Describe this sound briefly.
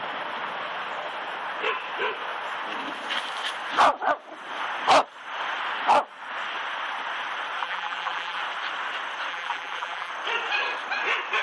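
Shetland Sheepdog/Collie mix barking in bursts over a steady background hiss.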